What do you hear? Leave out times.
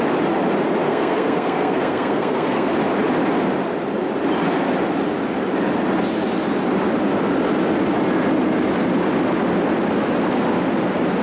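New York City subway train on the Lexington Avenue Line running through the station, a loud steady rumble of wheels on rail.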